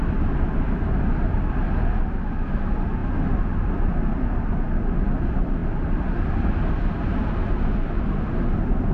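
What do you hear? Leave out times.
Steady running rumble of an LRT-1 fourth-generation light-rail train, heard from inside the carriage, with no sudden changes.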